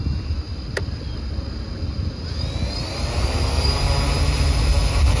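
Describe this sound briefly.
Quadcopter's brushless motors, driven by AM32 ESCs, spinning up the propellers for takeoff.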